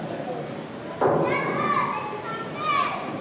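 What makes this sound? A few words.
child voice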